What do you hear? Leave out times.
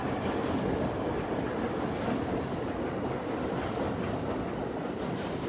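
R32 subway train running on the rails.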